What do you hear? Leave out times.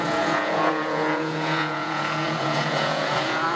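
Engines of several modified hatchback race cars lapping a circuit, overlapping notes rising as they rev up through the gears and falling back off the throttle.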